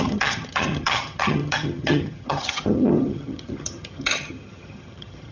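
Metal spoon beating thick semolina dosa batter in a stainless steel bowl: quick, repeated clinks of metal against the bowl's side, with duller sounds from the batter. The clinks stop about four seconds in.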